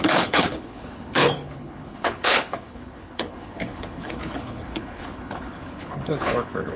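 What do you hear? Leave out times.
Sharp metal clinks and clacks of motorcycle clutch plates being fitted over the studs of a clutch hub and handled with a brass punch.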